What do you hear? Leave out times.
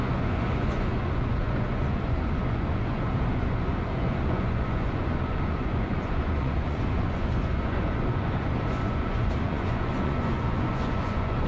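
Keihan 8000 series electric train running at speed, heard from inside the car: a steady rumble of wheels on rail with a faint steady whine and a few light clicks.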